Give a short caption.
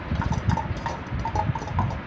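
A metal spoon clinking and scraping against a pan in quick, irregular clicks and pings, as boiled moong dal is tipped into cooked ponnaganni greens and stirred.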